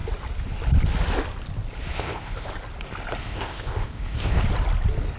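Wind buffeting the microphone as a low rumble that gusts, loudest about half a second in and again near the end, with soft swishes every second or so.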